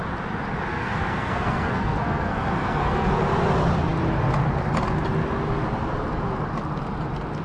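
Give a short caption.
Steady rushing of wind and road noise from riding an Elliptigo elliptical bike uphill.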